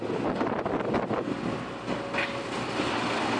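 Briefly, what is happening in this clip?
Heavy machinery running.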